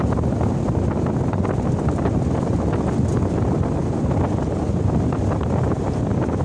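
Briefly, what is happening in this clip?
Steady wind buffeting a phone microphone held out of the window of a moving car, with the car's road rumble underneath.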